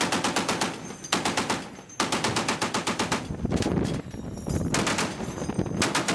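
Twin .50 caliber machine gun firing several bursts of rapid shots, with short pauses between bursts.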